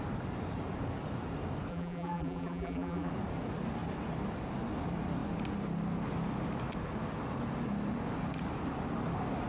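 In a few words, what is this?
traffic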